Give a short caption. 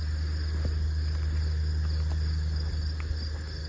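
Crickets chirping steadily.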